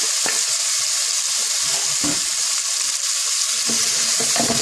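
Freshly added sliced onions sizzling in hot vegetable oil in a steel pot, a steady hiss as they are stirred, with a few light knocks.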